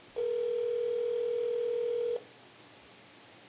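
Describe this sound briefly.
North American telephone ringback tone over a phone line.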